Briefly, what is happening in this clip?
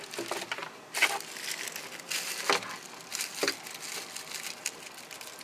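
Clear plastic packaging bags crinkling and rustling as hands open them and pull out the parts, with irregular crackles and a few sharper snaps.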